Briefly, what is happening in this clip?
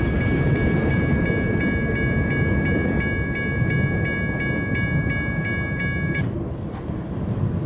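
Railroad grade-crossing bell ringing steadily.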